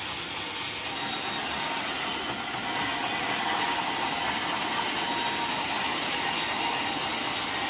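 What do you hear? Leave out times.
Large band sawmill running, its blade cutting lengthwise through a huge trembesi (rain tree) log: a loud, steady, hissing saw noise.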